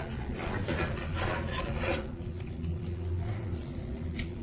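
Steady high-pitched chorus of crickets, with a few faint clicks of a screwdriver and metal as a burner is unscrewed from an old Coleman propane camp stove.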